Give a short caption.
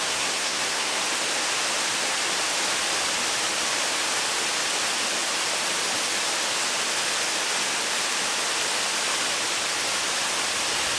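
Steady rush of falling and flowing water from a small hot-spring waterfall and stream.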